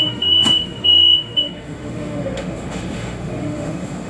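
Light-rail train's warning buzzer beeping in a few quick pulses of one high tone while stopped at the platform, typical of the door-closing signal, with a single knock partway through; the buzzer stops about two seconds in, leaving the carriage's steady low rumble.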